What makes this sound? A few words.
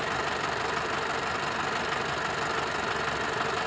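tractor engine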